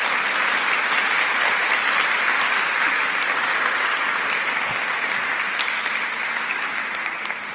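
Audience applauding steadily in a large hall, then dying away near the end.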